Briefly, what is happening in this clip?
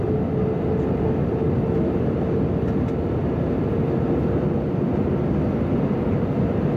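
Cabin noise inside an Airbus A320-214 in flight: a steady rush of airflow and the hum of the wing-mounted CFM56-5B turbofan engine.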